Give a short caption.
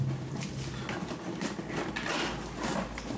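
Cardboard boxes being opened by hand: scattered short rustles and scrapes of cardboard and packaging.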